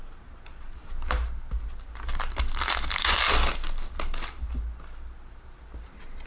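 Plastic-foil wrapper of an Upper Deck Series 2 hockey card pack being torn open and crinkled by hand. The tearing is loudest for a couple of seconds in the middle.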